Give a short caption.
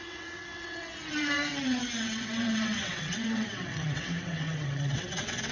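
Dremel rotary tool with a small cut-off wheel, first running free with a steady high whine.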